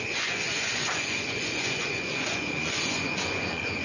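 Night insects trilling steadily at one high pitch, with a few faint knocks scattered through.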